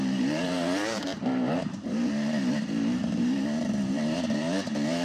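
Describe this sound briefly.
KTM 300 XC-W two-stroke dirt bike engine with a full FMF exhaust running under way, its revs rising and falling again and again.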